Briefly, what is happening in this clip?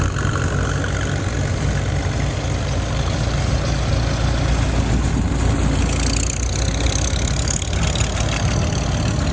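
Vintage farm tractors driving past one after another, their engines running steadily, each engine's note bending as it goes by.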